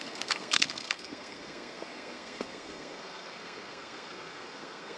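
A few sharp splashes about half a second in as a brook trout is released from a landing net dipped in the creek, then the steady rush of flowing creek water.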